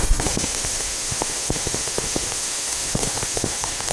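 Torrential rain falling, with many drops landing close by as sharp, irregular taps over a steady hiss. A few louder low thumps in the first half second.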